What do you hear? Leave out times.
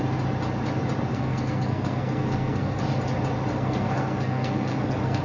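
A steady run of faint, evenly spaced ticks over a steady low hum.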